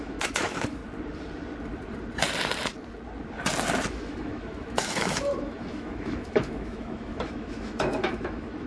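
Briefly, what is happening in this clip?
Workshop handling noises: scattered knocks and clicks of tools and parts being handled.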